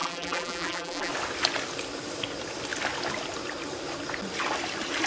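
Soft, steady rustling with scattered small clicks and light splashes as hands work through wet rice plants in a paddy.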